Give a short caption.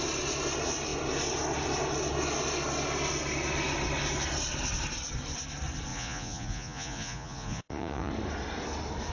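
Radio-controlled scale model A-10's engines whining steadily in flight.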